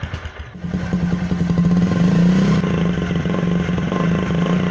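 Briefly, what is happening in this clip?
Single-cylinder motorcycle engine (Bajaj Discover) running with a plastic bottle fixed over its silencer tip, a homemade trick to make the exhaust sound like a KTM Duke; the exhaust pulses rattle and buzz through the bottle as the engine is revved up and down a few times.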